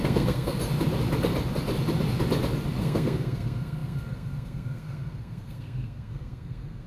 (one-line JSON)
{"title": "Wenhua Rd., Yingge Dist., New Taipei City - Railway crossings", "date": "2012-06-20 08:02:00", "description": "Railway crossings, Traffic Sound, Traveling by train\nSony PCM D50+ Soundman OKM II", "latitude": "24.96", "longitude": "121.36", "altitude": "51", "timezone": "Asia/Taipei"}